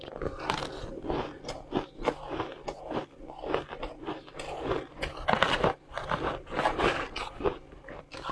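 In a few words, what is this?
ice chewing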